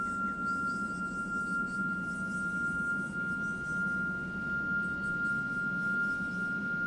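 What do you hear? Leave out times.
Experimental ambient soundtrack: a steady, high pure tone held over a low drone.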